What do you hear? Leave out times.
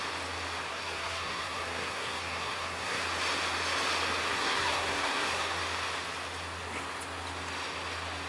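Wind blowing across the microphone over a steady low rumble.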